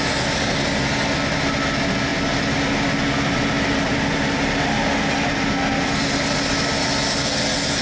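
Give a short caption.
Circular-saw woodworking machine running and ripping timber fed along its carriage: a loud, steady machine drone with a constant low hum.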